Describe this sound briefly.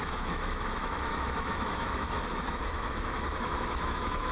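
Onboard sound of a racing kart at speed, its engine running hard over heavy wind rumble on the microphone.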